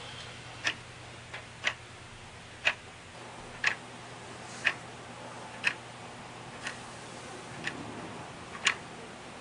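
A clock ticking faintly and evenly, about once a second.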